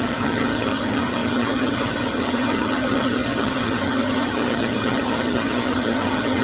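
A steady low mechanical hum with a constant hiss, unchanging throughout.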